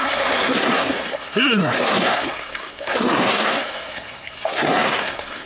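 Water splashing in surges as a person wades through a shallow stream, with a short rising-and-falling call about one and a half seconds in.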